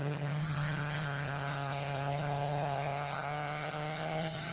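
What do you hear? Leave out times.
Hillclimb race cars going up the course one after another, engines revving hard with the pitch climbing and dropping at each gear change.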